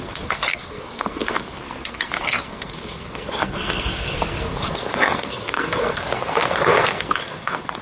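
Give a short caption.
Metal ladle and spoon stirring a seafood stew in a wide cast-iron cauldron-lid pan: clam shells and other shellfish clacking against each other and the metal in irregular clicks and knocks.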